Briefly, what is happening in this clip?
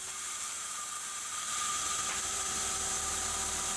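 Band sawmill running steadily, its blade sawing a durian log into planks. Several louder stretches with a hiss come as the blade cuts through the wood, and between them the saw hums evenly.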